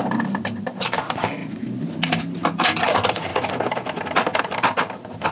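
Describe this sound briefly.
Hard plastic casing parts of a Philips RM210 cassette recorder being handled and fitted together by hand: many irregular sharp clicks and taps of plastic on plastic, with rubbing and shuffling between them.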